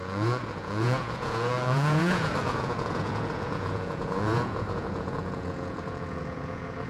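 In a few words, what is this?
snowmobile engine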